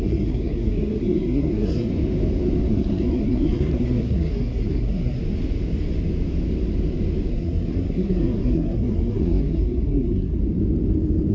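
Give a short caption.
Boeing 737-800 taxiing, heard from inside the cabin: a steady low rumble from the CFM56 engines at taxi power and the airframe rolling along the taxiway.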